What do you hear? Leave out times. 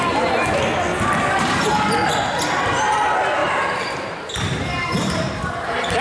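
Basketball game sounds in a large gym: the ball bouncing on the hardwood floor and sneakers moving, under continuous voices of spectators and players.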